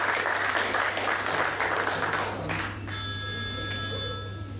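Audience applause dying away, then a telephone rings once, a steady ring lasting a little over a second, about three seconds in.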